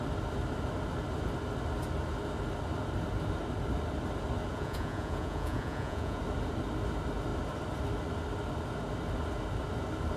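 Steady rushing noise of a fan running throughout, with a few faint ticks near the middle.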